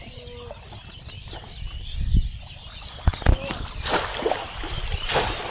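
Water splashing as a bamboo polo fish trap is thrust down into shallow water, with low thuds and then two sharp splashes about three and a half and five seconds in.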